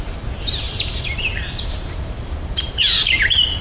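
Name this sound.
birds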